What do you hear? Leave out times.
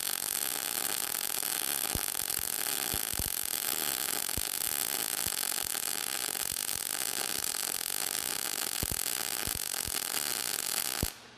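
MIG welding arc in globular transfer mode, 0.030 wire at 22 volts and 435 wire feed speed under 75/25 argon-CO2 gas, laying a fillet weld on 3/8 plate.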